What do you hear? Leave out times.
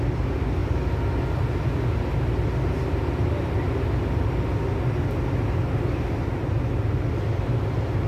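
Steady rumble of an MTR M-Train (Metro-Cammell metro car) running through a tunnel, heard inside the passenger car: the deep noise of wheels on rails and running gear, with a faint hum over it.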